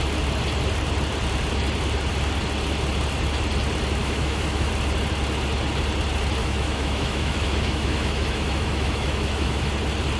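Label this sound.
truck engine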